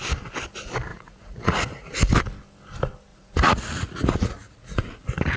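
Handling noise on a lectern microphone: irregular bumps, rustles and breathy puffs picked up close on the mic, a series of uneven bursts.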